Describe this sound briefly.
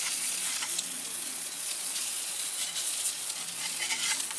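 Whole trout frying in oil in a small pan on a portable camp stove, sizzling steadily as they are turned over, with a few sharp clicks of a metal spatula against the pan.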